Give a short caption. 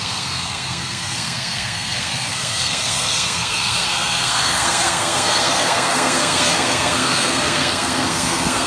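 ATR 42-600 twin turboprop taxiing at low power.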